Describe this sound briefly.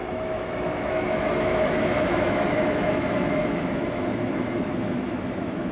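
Freight train passing close by.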